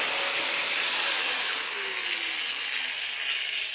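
Angle grinder with a thin cut-off disc cutting through the end of a steel shift-lever rod clamped in a vise: a steady, loud, hissing grind that eases a little about two seconds in.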